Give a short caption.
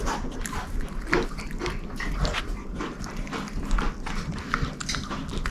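A chihuahua chewing and crunching on a piece of chicken, with irregular wet bites and crunches, some much louder than others.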